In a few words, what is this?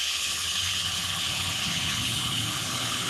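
angle grinder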